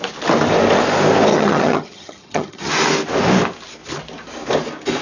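Cardboard packaging scraping and rubbing as a metal fluorescent shop light fixture is pulled out of its box. One long scraping rub starts about half a second in, followed by several shorter scuffs.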